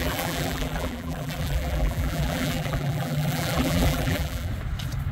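Wind buffeting the microphone with a low rumble, over the rustle of a nylon pop-up tent's fabric as it is gripped and turned around by hand.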